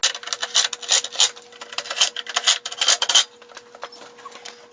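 Aluminum fence track and its metal hardware being handled: a quick, irregular run of metallic clicks and rubbing for about three seconds, then it goes quiet.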